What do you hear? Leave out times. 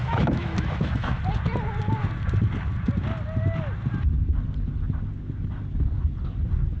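Horses galloping through a cross-country water complex.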